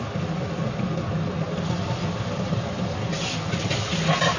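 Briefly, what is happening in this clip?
Flour-coated cod steaks frying in hot oil in a nonstick pan.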